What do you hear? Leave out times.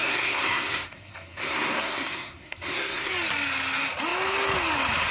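Electric motors of a Huina remote-control excavator whining as it works its boom, arm and bucket.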